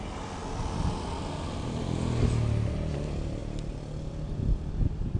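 Engine of a motor vehicle passing on the street, growing louder about two and a half seconds in and then fading, over steady traffic noise.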